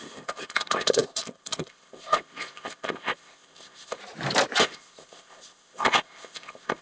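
Irregular clinks, knocks and short rustles of household objects being picked up and set down during tidying, with a few louder clatters.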